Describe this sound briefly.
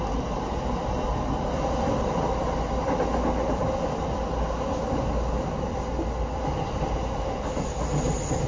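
Running noise inside a JR Ueno-Tokyo Line commuter train: wheels rumbling on the rails under a steady whine.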